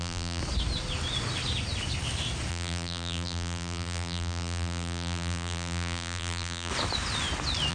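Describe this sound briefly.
Garden hose spraying water onto loose dug soil, a steady hiss.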